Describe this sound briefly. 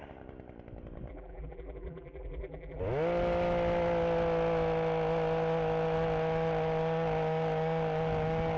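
Petrol chainsaw cutting a fallen branch.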